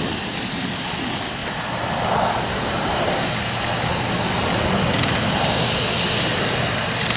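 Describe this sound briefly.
Claas Lexion 780 combine harvester running while it cuts wheat and unloads grain through its auger into a chaser bin, with a John Deere 6215R tractor running alongside: a steady engine drone.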